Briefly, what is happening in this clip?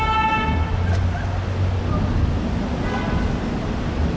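Steady rumble of wet street traffic mixed with wind on the microphone.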